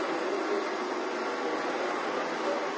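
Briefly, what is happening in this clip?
Metal lathes running in a machine shop: a loud, steady machine hum with a hissing noise over it that does not change.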